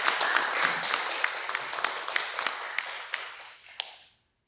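Audience applauding, a dense patter of many hands clapping that thins out and dies away just after four seconds in.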